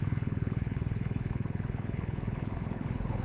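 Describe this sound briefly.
Highway traffic passing: the mixed engine and tyre noise of cars, motorcycles and trucks as a steady hum.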